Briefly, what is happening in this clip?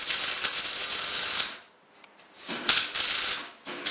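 Angle grinder grinding the sheet-steel body of a wood-burning stove, a harsh rasping in three runs: a long one.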